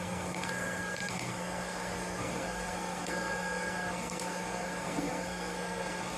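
Lulzbot TAZ 5 3D printer running: a steady low hum with short whining tones that start and stop, and a few sharp clicks.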